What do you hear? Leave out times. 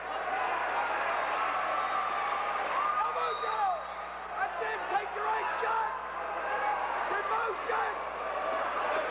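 Arena crowd at a wrestling bout: many voices shouting and calling out at once, with scattered thumps from the wrestlers on the mat.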